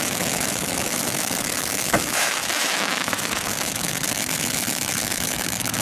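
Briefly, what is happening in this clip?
Hokus Pokus Category 2 fountain-and-mine firework spraying sparks with a loud, steady hiss.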